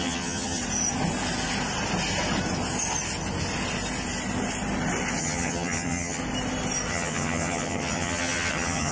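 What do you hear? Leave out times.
Heavy diesel engines of an excavator and a truck running under load in a steady drone as the excavator shoves the truck up a rubble slope.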